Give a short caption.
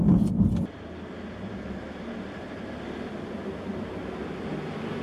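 Low rumble of road noise inside a moving car's cabin.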